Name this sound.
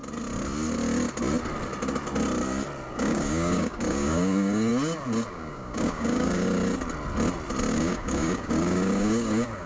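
dirt bike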